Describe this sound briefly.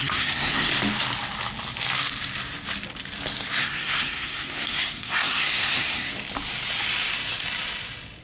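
Hands squishing and kneading a bead-filled crunchy slime in a plastic tub: a continuous wet crackling and crunching with sharp little pops as the beads are pressed.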